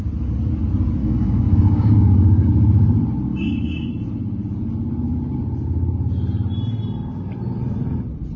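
A steady low engine rumble, swelling about one and a half seconds in and easing after three and a half, with a faint steady whine above it. Two brief high chirps come through about three and a half and six and a half seconds in.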